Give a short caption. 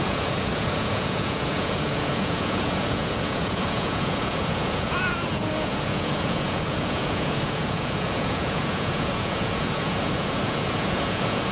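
Steady road and engine noise inside a moving car's cabin, a constant rushing hum with no changes.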